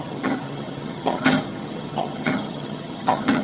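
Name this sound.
wooden clock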